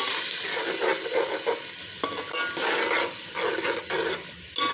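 Metal spoon stirring and scraping thick tomato masala as it fries in a steel pot, in repeated strokes. Two sharp clinks of the spoon against the pot, about two and a half seconds in and near the end.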